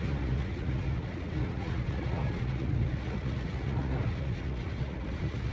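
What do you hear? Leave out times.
Steady car noise while driving on a highway in heavy rain: the engine running, tyres hissing on the wet road and rain on the car's body, with a heavy low rumble.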